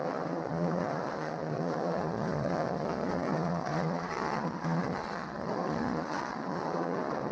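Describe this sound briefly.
Skateboard wheels rolling and carving across a concrete bowl, a continuous rolling noise that rises and falls as the riders pump through the transitions.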